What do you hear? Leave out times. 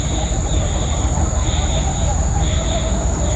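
Evening outdoor ambience of insects: a steady high-pitched drone with rapid, rhythmic chirping under it, over a low rumble.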